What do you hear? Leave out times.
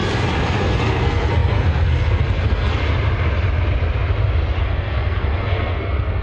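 Ryanair Boeing 737-800 jet engines at take-off power as the plane rolls down the runway past the listener.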